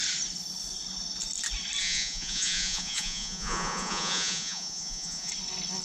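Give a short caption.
Rainforest insect chorus: a steady high-pitched buzz throughout.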